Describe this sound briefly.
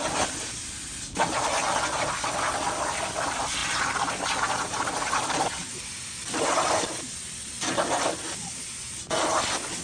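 CNC plasma cutter torch cutting steel plate over a water table: a loud, rushing hiss of the arc and cutting air.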